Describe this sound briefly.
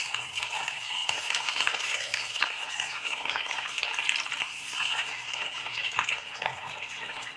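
Mutton keema tikkis deep-frying in hot oil.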